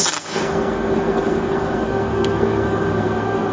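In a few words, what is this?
hammer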